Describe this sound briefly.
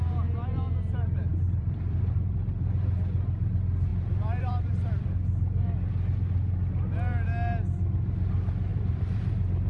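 A boat's engine running steadily, a constant low drone.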